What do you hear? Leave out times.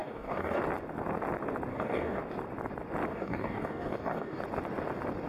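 Wind buffeting the microphone and mountain-bike tyres rolling over a dirt and gravel trail, a loud, uneven rushing noise.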